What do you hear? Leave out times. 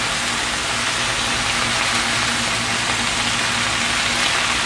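Bok choy and other vegetables sizzling in olive oil in a skillet: a steady hiss.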